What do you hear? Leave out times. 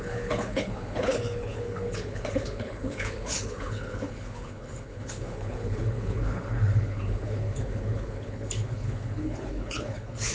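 Scattered light clicks and clinks of plates, bowls and a serving spoon being handled during a meal eaten by hand, over a low steady hum.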